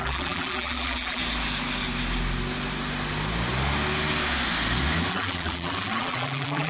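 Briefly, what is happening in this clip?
Mazda Miata's four-cylinder engine revving up and down over and over as the car struggles for grip on summer tires in snow.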